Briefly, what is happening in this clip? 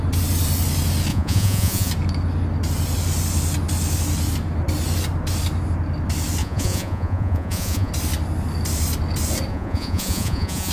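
Aerosol spray can of Dupli-Color silver wheel paint hissing in a long string of bursts as a light first coat goes onto an alloy rim.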